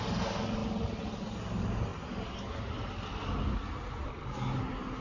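A motor vehicle engine running with a low, steady hum. It is stronger in the first two seconds and swells again near the end.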